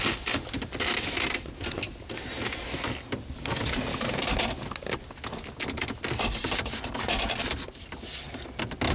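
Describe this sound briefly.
Plastic dashboard trim being handled and pressed back into place: irregular clicks, knocks and scraping.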